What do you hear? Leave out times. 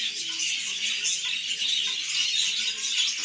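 Many caged small birds chirping and twittering at once: a dense, unbroken chorus of short high chirps at a steady level.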